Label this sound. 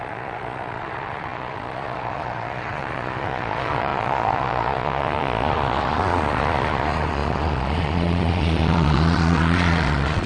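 engine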